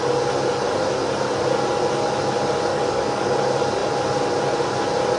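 Friction test rig with a piston-ring friction pair running dry, its oil supply cut off: a steady mechanical whine over a noisy hum. About one and a half seconds in, a higher steady tone joins it, the sound of the dry friction pair beginning to tear (scuff).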